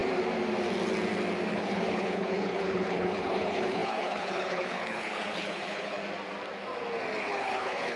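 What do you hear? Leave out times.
Pack of TCR touring cars racing past at full throttle, their turbocharged four-cylinder engines overlapping in a loud, continuous din. The engine notes fall in pitch as the cars go by.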